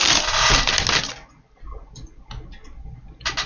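Foil wrapper of a Panini Select trading-card pack crinkling and tearing as it is pulled open. It is loudest about half a second in and stops about one and a half seconds in.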